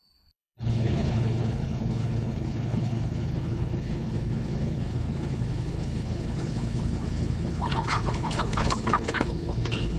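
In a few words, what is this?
engine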